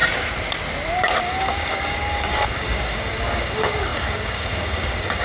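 Metal spatulas clinking and scraping against a steel wok while glass noodles are tossed in a stir-fry, a handful of sharp clinks at uneven intervals. A faint drawn-out call rises and holds about a second in.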